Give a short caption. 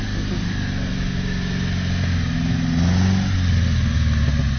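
UAZ Hunter off-roader's engine revving up and down repeatedly as it crawls through a muddy, waterlogged forest rut.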